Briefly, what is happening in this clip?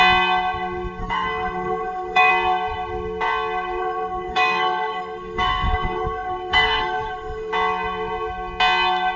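The campanone, the largest church bell in the tower, ringing a distesa.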